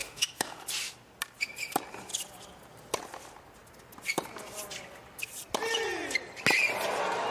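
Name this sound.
tennis rally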